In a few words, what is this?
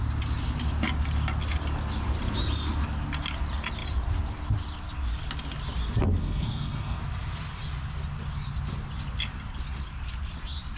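birds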